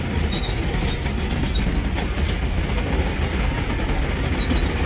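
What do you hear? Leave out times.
Heavy diesel earthmoving machinery running, a steady deep rumble with a few faint clicks and clanks.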